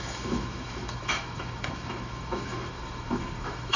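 Scattered light clicks and taps from flat-pack bookshelf parts and hardware being handled and fitted, with one sharp click near the end.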